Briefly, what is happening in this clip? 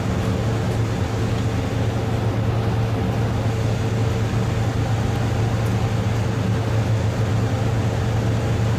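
Steady low drone of the car ferry Silver Queen's diesel engines as it approaches the berth, with a faint steady whine above the hum, growing slightly louder as the ship draws nearer.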